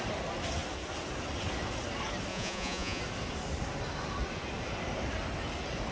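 Steady low rumble of outdoor background noise with faint voices of people talking in the distance.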